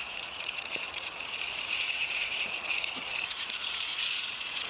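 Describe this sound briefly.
Small toy car rolling while pushed by hand over rough ground, its wheels and axles rattling and clicking steadily.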